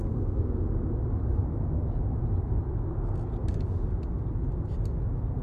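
Boeing 747-400 jet climbing away at a distance: a steady low rumble of its engines.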